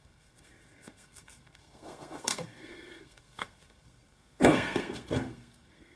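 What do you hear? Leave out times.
Hand grease gun's flexible-hose coupler being pushed and worked onto the grease nipple of a motorcycle rear-suspension lowering link (dog bone): irregular metal scraping, rubbing and clicks.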